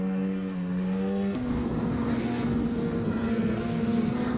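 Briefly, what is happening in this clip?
Arctic Cat snowmobile engine running at speed under the rider.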